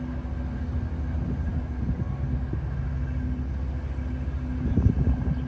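Diesel engine of a commercial fishing boat running steadily under way, a low rumble with a steady hum that swells briefly about five seconds in.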